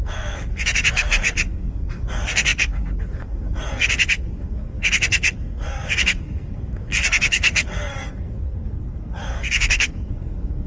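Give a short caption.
Raven calling over and over: harsh caws, often in quick pairs or threes.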